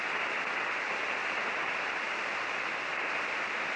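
Steady hiss of band noise from an amateur radio receiver tuned to 40-metre single sideband, with no station transmitting on the frequency.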